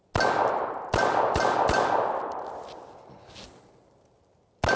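Dan Wesson 715 revolver firing .38 Special rounds: four shots within about a second and a half, then one more after a pause of about three seconds. A steel target rings after the hits.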